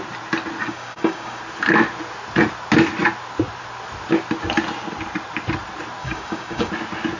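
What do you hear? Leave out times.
Irregular small clicks and taps of tiny plastic toy pieces being handled and set into a plastic Polly Pocket compact playset, with a few sharper knocks among them.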